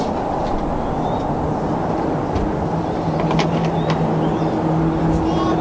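Pitch-side ambience of a football match: a steady low rumble with faint distant voices from the pitch and a few short knocks.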